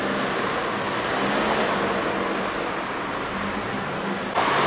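Steady rushing noise of road traffic with a faint engine hum. The sound changes abruptly about four and a half seconds in.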